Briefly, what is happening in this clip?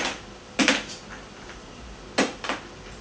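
Scattered, irregular clicks and taps as multimeter test probes and wires are handled against a wiring-harness connector, with a faint steady tone underneath.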